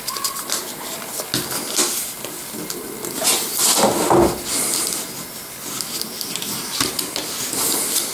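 Sheet of coated paper handled and creased: soft rustles and crinkles as it is pressed, then a small metal tool scraping along the folds against the wooden tabletop, with one louder crackle about halfway through.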